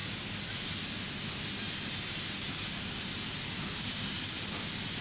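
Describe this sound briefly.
Small narrow-gauge steam locomotive standing and letting off steam with a steady hiss.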